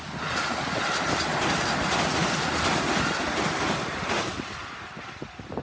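A limited express train passing a level crossing: a rush of wheel and rail noise that swells to a peak about two to three seconds in, then fades away.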